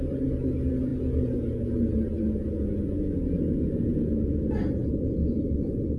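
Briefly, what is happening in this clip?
Low, muffled rumbling drone with a few faint low tones slowly sliding down in pitch.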